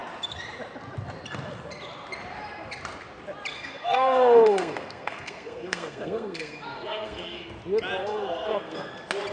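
A doubles badminton rally: rackets hitting the shuttlecock in sharp clicks and shoes squeaking on the court floor. The loudest sound is a drawn-out falling pitched sound about halfway through, with more short arching squeaks near the end.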